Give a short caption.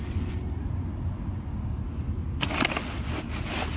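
Thin plastic trash bags crinkling and rustling as hands dig through them.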